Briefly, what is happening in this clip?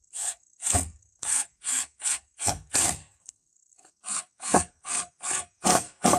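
Hand work on pine boards.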